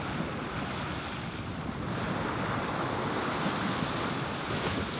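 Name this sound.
ocean waves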